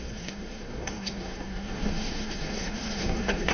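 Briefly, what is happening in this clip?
Light rustling with scattered small clicks as orchid bark potting mix is handled around a plant in a pot, over a faint steady hum.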